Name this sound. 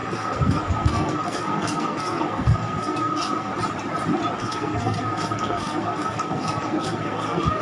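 spray bottle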